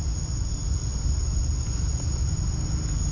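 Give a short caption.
Steady high-pitched chorus of insects.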